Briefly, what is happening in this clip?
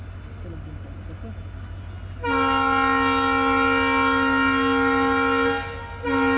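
Horn of a WDP4D diesel locomotive sounding a chord of several notes.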